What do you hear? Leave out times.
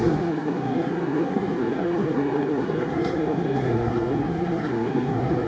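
Steady machine hum, even in level throughout, with a few faint ticks from a cricket ball's seam being hand-stitched with an awl and thread.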